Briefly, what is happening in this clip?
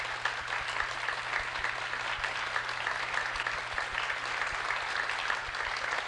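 Theatre audience applauding, breaking out all at once and keeping up steadily.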